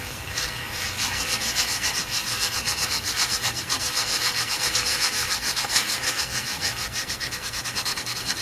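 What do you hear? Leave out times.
Pencil scribbling on lined paper.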